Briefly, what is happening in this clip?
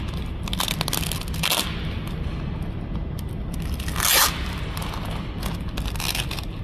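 Thin plastic skin-pack film being peeled off a plastic food tray, crackling and ripping in short irregular bursts, with a steady low hum underneath.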